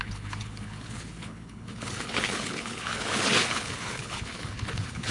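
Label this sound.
plastic bag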